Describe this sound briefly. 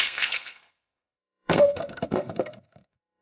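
Wood and branches snapping and cracking in six separate short bursts, each dying away quickly, with dead silence between them.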